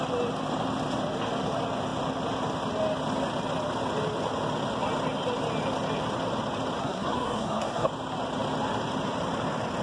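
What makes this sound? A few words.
fire truck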